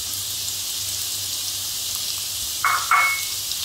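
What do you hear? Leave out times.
Chopped vegetables sizzling in oil in a non-stick wok.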